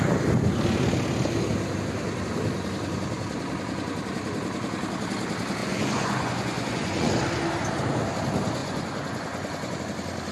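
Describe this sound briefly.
Highway traffic noise around a heavy-haul trailer convoy: a steady rumble of engines and tyres.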